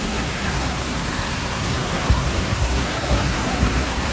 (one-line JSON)
{"title": "E Randoplh, Chicago, IL, USA - Street Level", "date": "2017-06-09 14:40:00", "description": "Using a zoom recording device, walked along the fountain at street level.", "latitude": "41.88", "longitude": "-87.62", "altitude": "179", "timezone": "America/Chicago"}